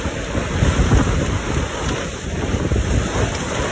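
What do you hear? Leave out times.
Thunderstorm downpour with heavy rain and wind hitting the microphone, loud and rough.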